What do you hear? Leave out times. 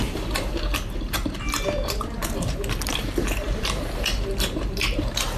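Close-up chewing and biting of whole cooked octopus.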